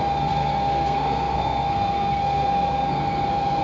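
Steady room tone: a constant hiss with an unchanging mid-pitched hum running under it.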